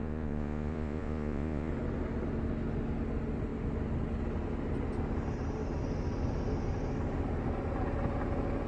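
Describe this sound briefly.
Steady mechanical drone of a vessel's engines and machinery, a constant low hum that holds level throughout.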